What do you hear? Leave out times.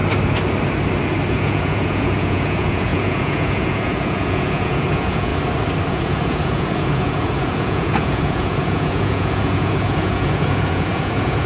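ATR 72-600 cockpit on descent for landing.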